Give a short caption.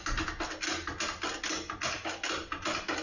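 Fast, irregular metal clicking of self-impression magic key tools being worked in a 6+6 lever lock: the tools' pins tick against the steel levers as the lock is worked through its first two turns.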